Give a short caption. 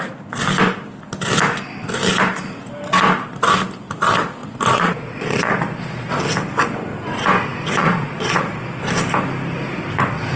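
Red onion being sliced with a knife on a cutting board.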